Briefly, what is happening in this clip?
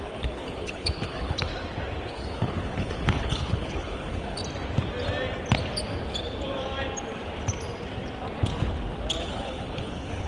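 Indoor football match in a sports hall: the ball is repeatedly kicked and bounces on the hard court floor, with a sharp knock each time. Players and spectators call and shout throughout.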